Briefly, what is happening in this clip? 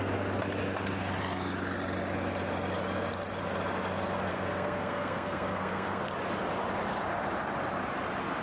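Motor-vehicle engine hum over a steady rush of road and traffic noise.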